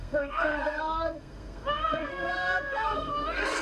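Men's voices talking and exclaiming inside a car over a low, steady engine hum, with a rising exclamation near the end.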